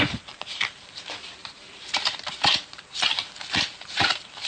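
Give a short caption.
Yu-Gi-Oh foil trading cards being flipped through and dealt onto piles by hand.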